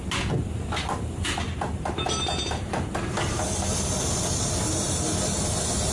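A quick run of metal knocks and taps, a few leaving a short metallic ring. About three seconds in, a steady spraying hiss takes over.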